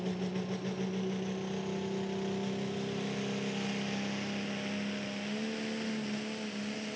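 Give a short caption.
A turbocharged 466 cubic inch diesel in a Light Limited pulling tractor runs flat out under the heavy load of a pulling sled.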